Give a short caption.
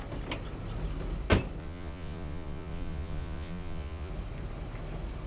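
Car engine running low and steady after a louder swell as it pulls up.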